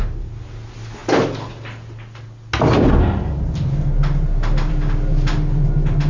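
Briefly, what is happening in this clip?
S:t Eriks Hiss elevator from the 1970s.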